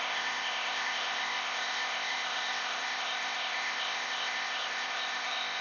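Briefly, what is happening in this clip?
DeWalt variable-speed polisher running steadily with a yellow airway cutting wheel loaded with rouge, buffing an aluminum car wheel: a steady, even motor whine.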